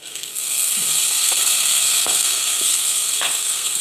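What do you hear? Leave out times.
Hot coconut-oil tempering of mustard seeds, dried red chillies, curry leaves and fried grated coconut sizzling as it is poured from a steel kadai into a clay pot of jackfruit curry.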